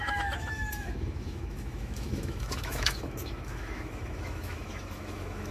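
Backyard poultry calling: a drawn-out call trails off, falling slightly, about a second in, then fainter scattered calls and a sharp click about three seconds in, over a steady low rumble.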